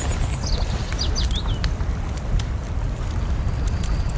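Outdoor ambience: a steady low rumble with a few small birds chirping in the first two seconds, and scattered light ticks.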